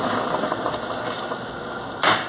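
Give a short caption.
Kitchen clatter.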